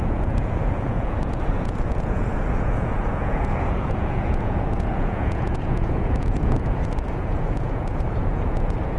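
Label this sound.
waterfall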